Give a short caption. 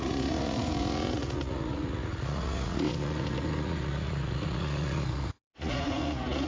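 Dirt bike engine running hard, revving up and dropping back again and again as the rider works the throttle and gears.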